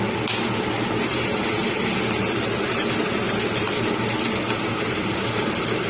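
Chopped garlic frying in hot mustard oil with nigella seeds and green chillies in a kadai: a steady sizzle that flares brighter about a second in as the garlic hits the oil.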